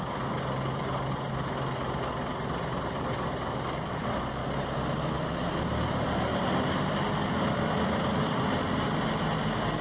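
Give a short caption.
Scania OmniCity city bus under way, heard from inside the passenger cabin: a steady engine and road noise whose low engine note shifts pitch a few times as the bus changes speed.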